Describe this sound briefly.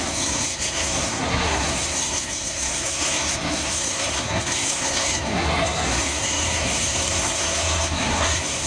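Wood lathe running with a steady low hum while a turning chisel cuts into the spinning wooden blank, a rough scraping, shaving sound that swells and eases as the tool works along the piece.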